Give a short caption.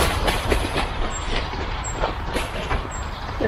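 Dog's paws rustling and crunching through dry fallen leaves as it walks, picked up close by a camera on its head.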